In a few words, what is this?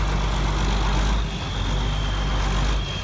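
truck engine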